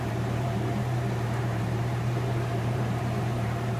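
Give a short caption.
A steady low mechanical hum, with a fainter higher tone held over it and no change throughout.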